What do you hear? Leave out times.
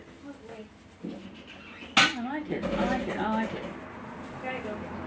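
Handling noise from wreath materials on a cluttered craft table: a few sharp clicks and knocks.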